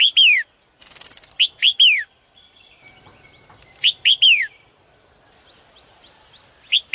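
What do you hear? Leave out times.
Female red-whiskered bulbul calling: short, clear whistled notes that sweep downward, given in quick pairs or threes.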